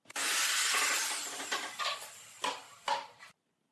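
A tool cutting into wood with one harsh, noisy stroke that fades over about two seconds, followed by two sharp wooden knocks.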